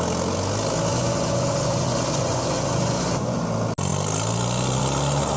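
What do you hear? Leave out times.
Tractor engine sound idling and revving up and down in steps.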